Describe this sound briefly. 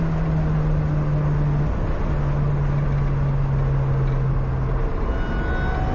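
Track-day car's engine under heavy wind and road noise.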